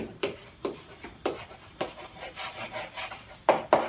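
Chalk writing on a chalkboard: a run of short scraping strokes as letters are formed, busier in the second half, with the two loudest strokes just before the end.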